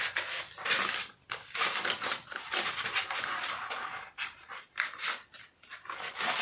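Square of origami paper rustling and scraping in irregular strokes as it is folded, pressed flat along the crease by hand and opened out again.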